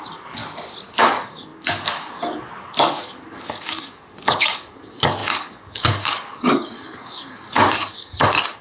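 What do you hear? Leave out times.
Kitchen knife chopping vegetables on a wooden cutting board.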